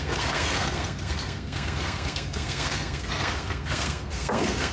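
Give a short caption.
Nylon carrying bag rustling and sliding as a folded Araer camping cot is pulled out of it.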